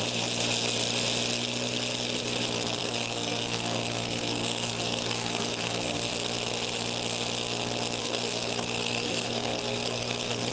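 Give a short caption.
Craftsman snowblower's engine running steadily as the machine clears snow and throws it from the chute, with a steady hiss over the engine tone. Picked up by a camera mounted on the handlebar.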